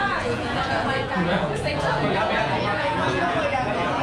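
Crowded restaurant chatter: many diners talking at once, a steady, noisy hubbub of overlapping voices.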